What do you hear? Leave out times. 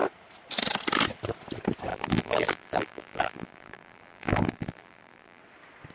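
Irregular knocks and clunks from handling a wooden speaker cabinet as it is stood upright and steadied.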